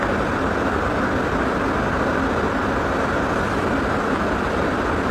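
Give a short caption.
Steady road noise inside a moving car's cabin: an even rush with a low rumble underneath that does not change.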